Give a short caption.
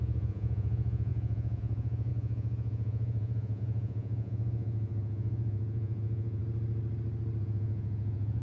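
Yamaha YZF-R7's parallel-twin engine idling steadily through an aftermarket Yoshimura silencer, just after being started.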